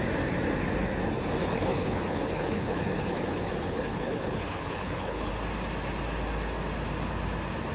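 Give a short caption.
A vehicle's engine running steadily under dense travel noise.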